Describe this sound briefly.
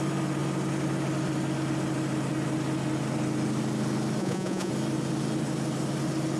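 Wood-Mizer LT15 Wide band sawmill cutting through a large white oak log: its gasoline engine runs steady under load while the band blade saws through the wood.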